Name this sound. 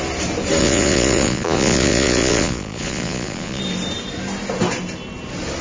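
heat press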